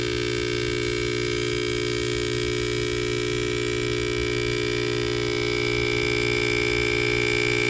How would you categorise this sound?
Sound effects > Objects / House appliances